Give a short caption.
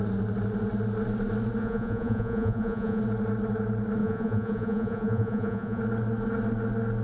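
Hexacopter's six electric motors and propellers (DJI props) humming steadily in flight, heard from the camera mounted on the craft.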